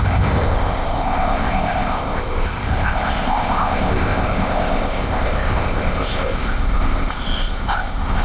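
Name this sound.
fire engine siren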